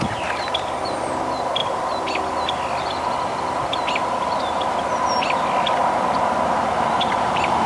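Songbirds chirping in short, repeated calls over a steady low hum. A road vehicle approaches and grows louder near the end.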